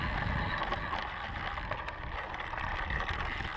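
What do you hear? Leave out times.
A mountain bike ridden along a dirt trail: wind rushing over the microphone, with the rolling and rattling of the tyres and bike over the ground. The noise drops briefly a few times.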